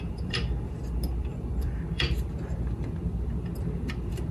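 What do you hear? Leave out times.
Scattered small metal clicks and taps.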